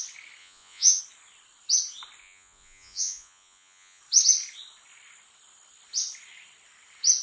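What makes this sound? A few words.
bird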